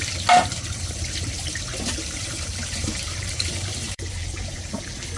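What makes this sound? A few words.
water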